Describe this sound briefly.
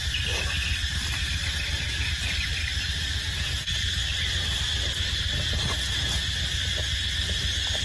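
Steady insect chorus, a continuous high-pitched drone, over a low steady hum, with a few faint small clicks.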